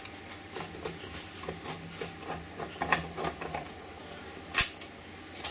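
Screwdriver working small screws out of the speedometer housing of a Fiat 128 instrument cluster: light scraping with scattered small clicks and taps, and one sharp click about four and a half seconds in.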